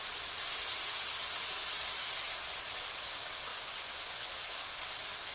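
Boiled bottle gourd leaves and stems frying in mustard oil in a pan, sizzling with a steady, even hiss.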